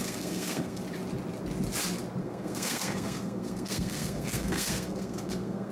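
Clear plastic packaging rustling and crinkling in a few short swishes, the loudest a little past halfway, over a faint steady hum.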